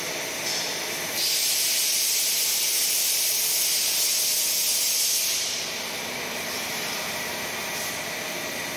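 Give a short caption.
Steady running noise of workshop machinery: a constant hiss with a faint high whine.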